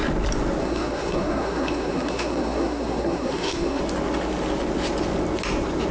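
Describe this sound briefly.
Chef's knife slicing through a block of acorn jelly and tapping the wooden cutting board: a few faint, short clicks and knocks.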